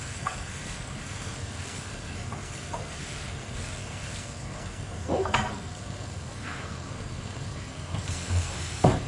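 Chicken pieces sizzling in a frying pan on a gas hob while being stirred with a spatula, with a few light clicks of the utensil against the pan. A louder knock comes near the end.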